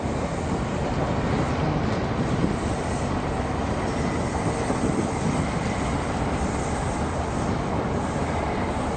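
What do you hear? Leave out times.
Class 317 electric multiple unit running along the line, heard from inside the passenger saloon.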